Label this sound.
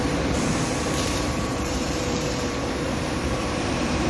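machinery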